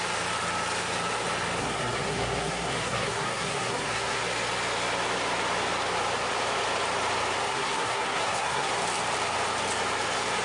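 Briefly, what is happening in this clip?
Kubota L3400 compact tractor's three-cylinder diesel engine running steadily while its PTO-driven rear rotary cutter mows through tall weeds and grass.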